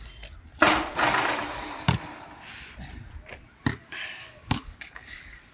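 Basketball bouncing on a concrete court: a handful of separate, irregularly spaced thuds, with a rushing noise lasting about a second after the first one.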